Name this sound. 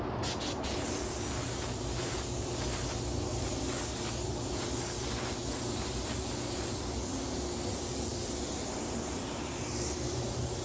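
spray gun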